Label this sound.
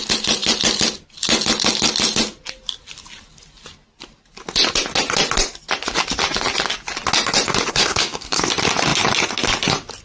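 plastic wrapper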